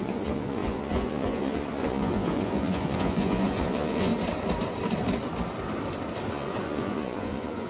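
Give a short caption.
O gauge model train running on the track: a steady electric motor whine with wheels rumbling and clicking over the rail joints and points.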